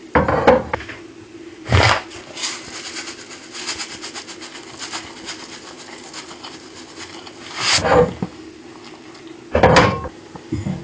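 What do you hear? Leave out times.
Scattered metal clanks of an aluminium saucepan being handled on a gas stove's grate, over a steady low hum.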